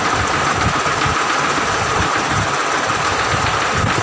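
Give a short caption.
Chalk tapping and scratching on a blackboard as a row of small cells is drawn, with a few faint ticks over a steady background hum and an uneven low rumble.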